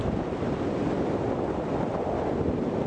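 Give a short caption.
Steady wind rushing over the microphone of a camera carried on a tandem paraglider in flight.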